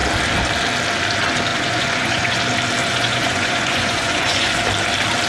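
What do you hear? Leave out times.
Crumb-coated chicken strips sizzling and crackling in hot oil in a frying pan, growing a little louder as they fry. In the later part a metal utensil turning the pieces adds sharper clicks and scrapes against the pan.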